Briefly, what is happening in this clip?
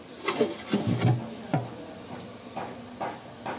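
A run of irregular knocks and scrapes, bunched together early and thinning to a few separate taps later on.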